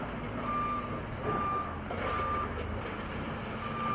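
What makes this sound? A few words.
reversing alarm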